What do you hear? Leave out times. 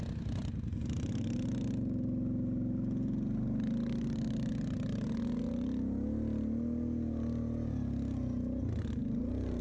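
Kawasaki KFX sport quad engine running under the rider, its pitch rising and falling as the throttle is worked over the sand track.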